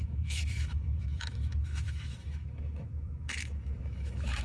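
Wooden matches struck against a matchbox: several short, sharp scrapes, over a steady low wind rumble on the microphone.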